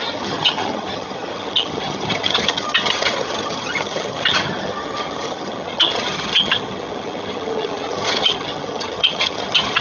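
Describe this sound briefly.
Zebra finches calling, several birds at once: many short calls in an irregular, busy stream.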